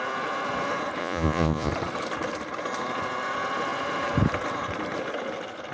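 Electric bike's motor whining steadily while riding, easing off near the end. Low thumps come in a cluster about one and a half seconds in and once more at about four and a half seconds.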